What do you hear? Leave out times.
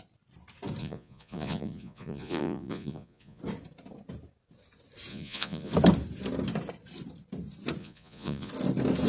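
Irregular footsteps and scuffing of a person walking a trail while carrying a canoe overturned on his shoulders.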